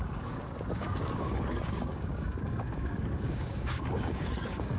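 Steady rumbling noise on board a small fishing boat at sea, with a few faint clicks or knocks.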